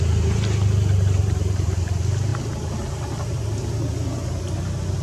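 A steady low rumble with a few faint ticks over it.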